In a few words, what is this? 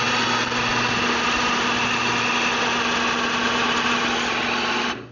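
blender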